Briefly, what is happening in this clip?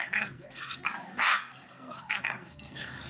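Two dogs play-fighting.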